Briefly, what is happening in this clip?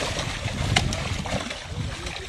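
Netted fish thrashing and splashing in shallow pond water as a seine net is drawn in to the bank, with repeated sharp splashes over a steady slosh of churned water.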